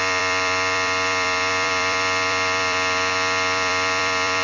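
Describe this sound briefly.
Electric hair clipper running continuously: a steady buzz at an even level, its tone shifting slightly a few times.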